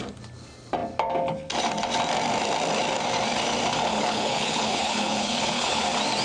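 Cordless drill with a half-inch bit drilling out a bolt hole in a steel loader bucket: a brief spin-up about a second in, then steady drilling through the metal that stops near the end.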